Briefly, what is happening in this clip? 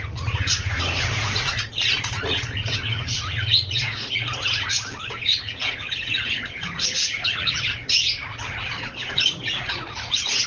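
Birds chirping and squawking over and over.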